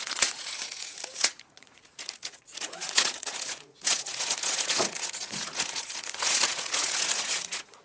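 Clear plastic bag crinkling and rustling as hands pull it open and off an audio recorder. It comes in uneven bursts, with a brief lull about one and a half seconds in.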